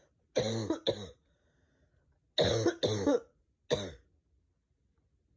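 Bouts of harsh coughing from a person with laryngitis: two coughs about half a second in, a run of three around three seconds, and a last one just after four seconds. It is a deep cough, felt in the throat and chest.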